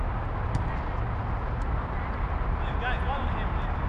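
Distant players' voices calling out across a football pitch over a steady low rumble, with a few faint sharp clicks.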